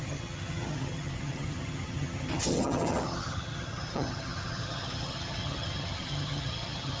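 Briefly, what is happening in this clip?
Makino A71 horizontal machining center running with a steady hum.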